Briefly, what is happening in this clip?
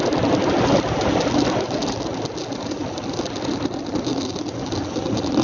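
Steady rush of wind and road noise from a camera riding down a winding road.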